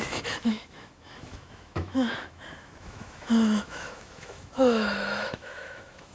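A person moaning and whimpering with gasping breaths, in several short cries that fall in pitch, the longest a drawn-out moan near the end, like someone in the grip of a nightmare.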